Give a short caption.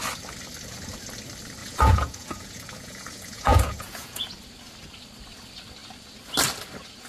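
A machete chopping into a green bamboo pole laid on a wooden log.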